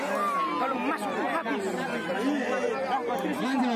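A large crowd of spectators, many voices talking and calling out at once in a continuous loud babble.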